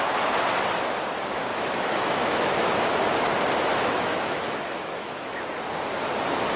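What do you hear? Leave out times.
Sea waves washing ashore.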